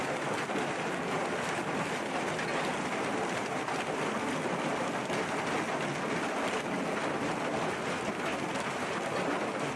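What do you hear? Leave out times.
Hailstorm: hailstones falling thickly on the railway track and ballast, a loud, steady, dense patter with no letting up.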